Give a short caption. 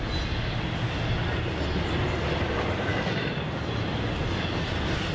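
Union Pacific intermodal freight train's container cars rolling past at speed: a steady, loud rumble of steel wheels on rail with scattered clicks over the rail joints.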